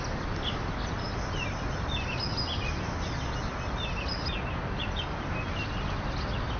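Small birds chirping again and again in short calls over a steady low rumble of outdoor background noise.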